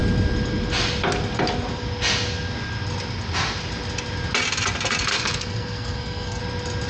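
Metal lathe's headstock speed-change lever being shifted, clunking into position with a loud knock, then a series of scattered metallic knocks and clicks. A steady hum runs underneath.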